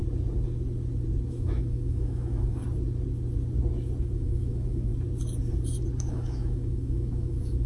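Steady low background hum, with a few faint, brief rustles and light clicks.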